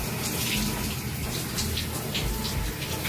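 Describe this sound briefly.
Steady rush of water running from a faucet.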